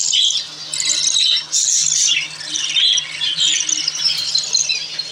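Budgerigars chirping and squawking: a busy run of short, high calls following one another without a break.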